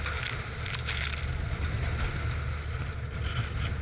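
Coast Guard boat running in heavy weather: a steady low rumble of engine and wind on the helmet microphone, with a couple of brief hissing rushes in the first second and a half.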